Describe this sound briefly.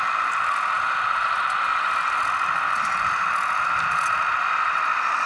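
Hydraulic pump of a radio-controlled Kubota U17 model mini excavator running, a steady whirr that holds the same pitch and level while the boom and bucket are worked.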